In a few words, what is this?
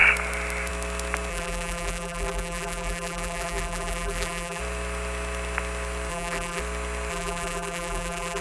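radio static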